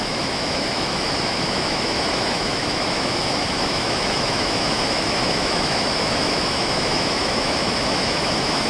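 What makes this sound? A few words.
river rapids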